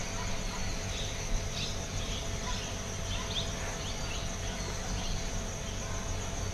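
Steady high-pitched insect drone of crickets, with scattered short chirps over a low background rumble.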